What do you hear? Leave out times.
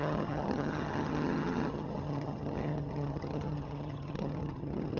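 Kawasaki KX450F's single-cylinder four-stroke engine, heard from on board, running hard on a dirt track. Its pitch rises and falls continually as the throttle is opened and closed.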